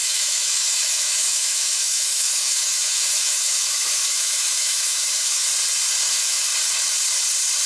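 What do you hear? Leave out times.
Loud, steady hiss of steam venting from a 1915 12-ton steam roller.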